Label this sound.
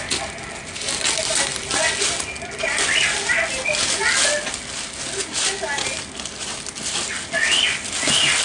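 plastic wrap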